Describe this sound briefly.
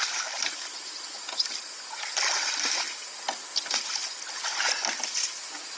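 Oars dipping and splashing as a small aluminum rowboat is rowed, with irregular sharp knocks now and then.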